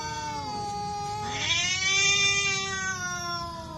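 Two cats in a fighting stand-off, yowling at each other in long, drawn-out caterwauls. One yowl falls in pitch and fades just past a second in. A louder one swells about two seconds in, then slides down in pitch toward the end.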